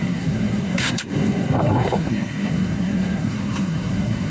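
Steady low drone of a running motor. About a second in come two sharp clicks, and shortly after there is a brief louder clatter.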